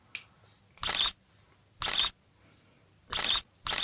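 Four short, loud rustling bursts about a second apart, from locs being handled and moved close to the microphone.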